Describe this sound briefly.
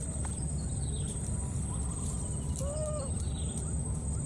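Baby macaque crying.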